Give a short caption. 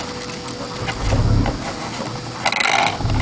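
Cardboard pet carrier box being handled and opened by hand.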